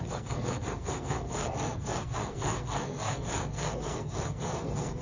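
A rug being scrubbed by hand back and forth to work cleaner into a stain, about three to four rasping strokes a second, keeping an even rhythm.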